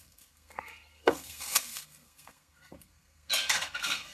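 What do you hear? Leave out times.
Knocks, clinks and scraping of kitchen utensils and containers handled beside a clay mortar.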